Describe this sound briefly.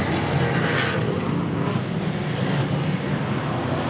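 A pack of classic-class dirt-track race cars running at racing speed, their engines rising and falling in pitch as the drivers work the throttle on an awfully slick track.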